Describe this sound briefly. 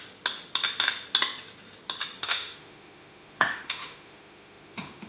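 A metal spoon clinking against a glass mixing bowl while stirring cake batter.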